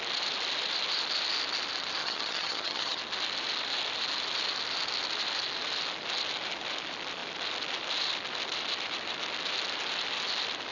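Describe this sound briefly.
Wind rushing over an action camera's microphone on a moving motorcycle: a loud, steady roar with no clear engine note.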